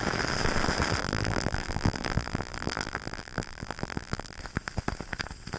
Woodwick crackling candle.